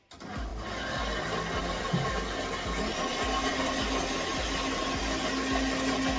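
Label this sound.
blender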